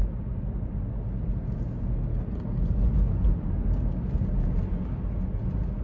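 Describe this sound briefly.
Steady low rumble of a BMW X3 driving along a road, heard inside the cabin: engine and road noise at an even cruising pace.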